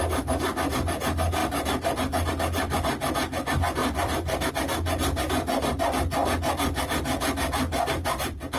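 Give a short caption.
Hand file rasping back and forth across a steel socket held in a vise: the rough-filing stage of shaping it into a spring removal tool. Quick, even strokes.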